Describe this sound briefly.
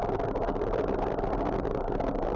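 Water pouring from a pipe into a metal vessel, heard from a camera inside it as the water rises over it: a loud, steady churning rush.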